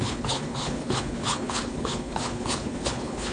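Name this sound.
paintbrush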